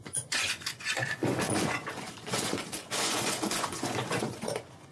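Hard plastic parts of a Nerf blaster shell being handled: a run of light clicks and knocks with rustling in between, dying away near the end.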